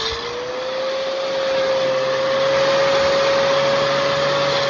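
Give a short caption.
Angle grinder with a flap disc grinding a wooden sword grip. The motor's whine dips each time the disc bites into the wood and rises again as it frees, over a hiss of abrasion.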